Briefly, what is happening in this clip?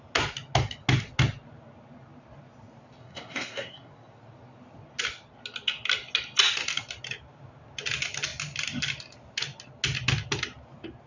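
Large plastic Lego Duplo bricks clicking as they are pressed together, clacking on the tabletop and rattling in a loose pile, in irregular bursts of clicks with short pauses between.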